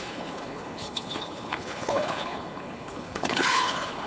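Tennis rally: a tennis ball struck back and forth by rackets and bouncing on the hard court, heard as a few sharp pops, the loudest about three and a half seconds in.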